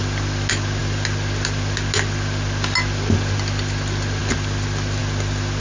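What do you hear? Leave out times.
Scattered small clicks and taps of a thin metal tool against a hair dryer's plastic fan and metal motor housing as the fan is pried at and the assembly is handled, over a faint steady low hum.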